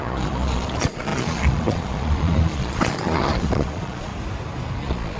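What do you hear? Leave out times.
Aggressive inline skates rolling over a concrete skatepark.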